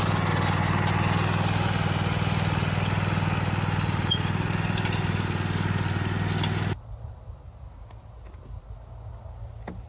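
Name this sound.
lawn mower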